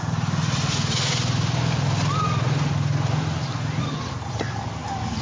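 Outdoor ambience: a steady low hum throughout, with a brief high hiss about half a second in, a single short squeak about halfway through and a faint click near the end.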